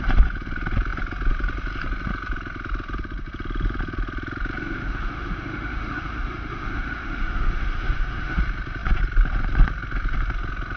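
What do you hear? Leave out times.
Honda CRF250X dirt bike's four-stroke single-cylinder engine running while ridden over rough trail, the revs rising and falling with the throttle. Frequent knocks and rattles from the bike over the uneven ground run through it.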